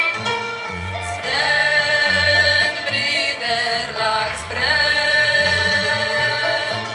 Rynek Kościuszki, Białystok, Poland - Wschód Kultury - Inny Wymiar 2018 cz.5
30 August 2018